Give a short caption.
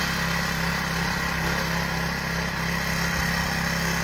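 Walk-behind garden tiller's small engine running steadily while tilling soil.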